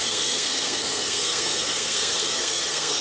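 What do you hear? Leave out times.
Metal lathe running.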